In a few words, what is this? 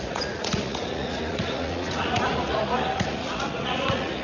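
volleyball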